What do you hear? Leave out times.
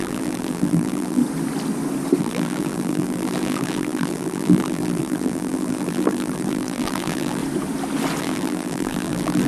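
Muffled underwater sound from a camera submerged in a fish trap: a steady low hum with a few short clicks and knocks.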